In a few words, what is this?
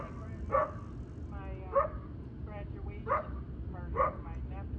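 dog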